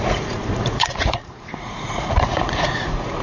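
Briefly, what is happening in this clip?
Scattered sharp clicks and light metallic rattling of fishing tackle being handled: pliers working a lure's hooks free from a landed fish's mouth.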